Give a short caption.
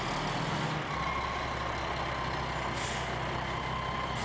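Front-loader garbage truck working a dumpster.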